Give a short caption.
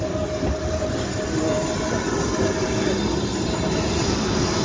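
BR Standard Class 4 tank steam locomotive at close range.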